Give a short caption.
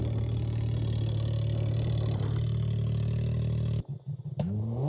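Can-Am Maverick X3's turbocharged three-cylinder engine running at a steady speed, with a rattling noise from the studded tires on ice.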